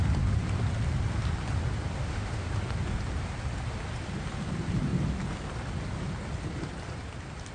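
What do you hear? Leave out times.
Steady rain falling on banana leaves, with thunder rumbling several times.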